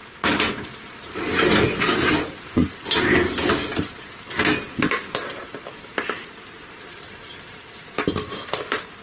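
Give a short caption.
A spoon scraping and tapping against a stainless-steel bowl as boiled basmati rice is scooped out and spread over the pot in layers for a biryani.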